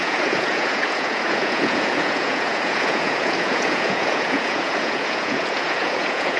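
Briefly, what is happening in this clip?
Shallow, stony river rushing and splashing steadily over rocks and gravel.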